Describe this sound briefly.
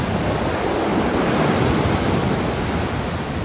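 Ocean surf breaking and foaming up onto a sandy beach.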